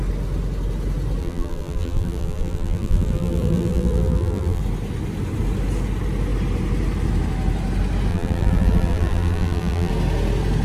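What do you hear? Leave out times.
Air-cooled flat-four engine of a Volkswagen Type 2 bay-window bus running at low revs as the bus moves slowly across the lot, a steady low rumble.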